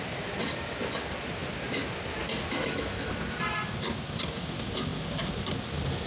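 Irregular sharp metal clicks and taps as pliers grip and bend a slotted metal mounting bracket strap on a plastic concealed cistern.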